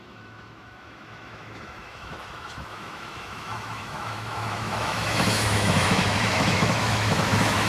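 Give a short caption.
Taiwan Railway Tze-Chiang diesel multiple unit approaching and passing close at speed.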